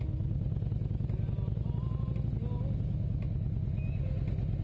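Touring motorcycle engine running steadily while riding along, a constant low rumble of rapid firing pulses close to the bike.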